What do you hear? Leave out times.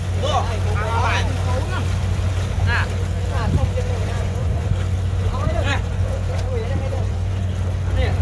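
A motor running steadily with a low, even hum, while faint voices call out now and then.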